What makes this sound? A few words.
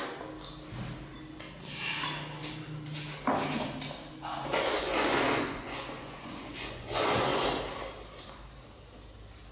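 slurping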